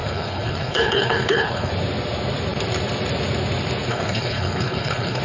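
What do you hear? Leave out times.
Metal cookware clinking.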